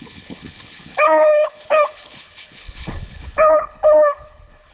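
Beagles giving tongue on a rabbit's scent: four short, loud bays in two pairs, the first pair about a second in and the second pair about three and a half seconds in.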